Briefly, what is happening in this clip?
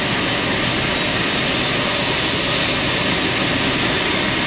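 Steady rush of air over a PW-6U glider's cockpit canopy on aerotow, with the Pawnee tow plane's engine running ahead.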